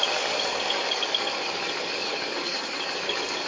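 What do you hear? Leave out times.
Metal lathe turning a cast flywheel while the tool cuts a groove for the drive belt. The cutting noise swells and eases over the machine's steady running hum.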